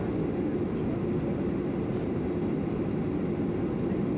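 Steady drone of engine and airflow noise inside an airliner's passenger cabin during the descent to land.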